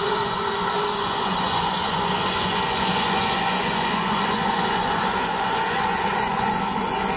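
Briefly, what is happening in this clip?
GWR 4500-class small prairie tank locomotive 4555 letting off steam as it passes.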